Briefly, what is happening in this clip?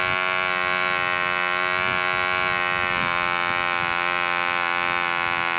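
E.D. Comp Special 2 cc model diesel engine, a long-stroke sideport design from about 1948, being hand-started by its 9x6 propeller. A few single sharp clicks are heard.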